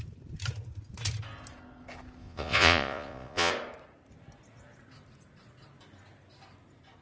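Wood pieces clattering onto lit charcoal inside a steel barrel smoker, with light clicks and knocks. Two louder metal scrapes come about two and a half and three and a half seconds in.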